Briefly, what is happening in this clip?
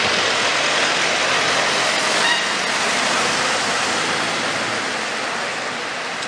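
Heavy-haulage convoy, a Scania S 730 tractor unit pulling a low-loader with its escort vehicles, driving away. The engine and tyre noise is steady and slowly fades.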